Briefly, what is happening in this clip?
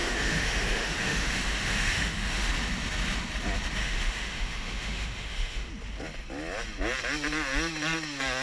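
Dirt bike engine revving up and down while ridden, its pitch rising and falling over and over with the throttle and gear changes. Wind rumbles on the microphone throughout.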